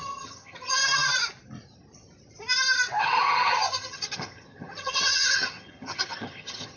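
Goat kids bleating: four high, quavering bleats about two seconds apart, the third lower and longer.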